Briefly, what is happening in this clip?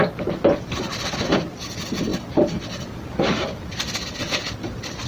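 Brush scrubbing an oily Chevrolet Astro valve cover in a tub of kerosene.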